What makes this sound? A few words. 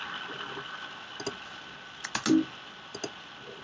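computer mouse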